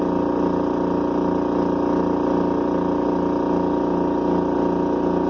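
Small electric air compressor running steadily with an even, pulsing hum as it pumps air through a hose to inflate a balloon.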